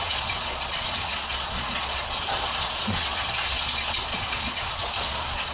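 Round paintbrush dabbing and stippling paint onto rough watercolour paper: a faint, crackly scratching with soft, irregular taps.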